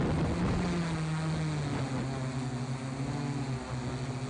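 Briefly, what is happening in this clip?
Tarot 680Pro hexacopter's six electric motors and propellers humming, heard from the camera on board, over a steady rushing hiss.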